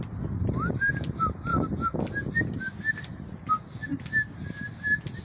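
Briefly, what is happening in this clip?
A person whistling a tune.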